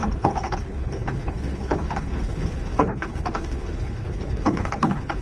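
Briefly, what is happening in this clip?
Wind buffeting the microphone on a sailboat's cabin top: a steady low rumble.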